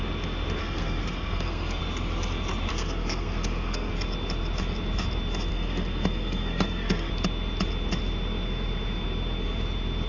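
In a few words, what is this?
ice scraper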